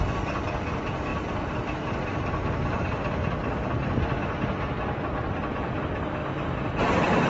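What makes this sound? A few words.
truck engine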